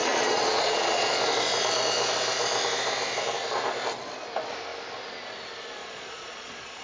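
DeWalt abrasive chop saw cutting through steel: a loud, steady grinding that lasts about four and a half seconds. Then the blade is lifted, a click follows, and the blade winds down with a falling whine.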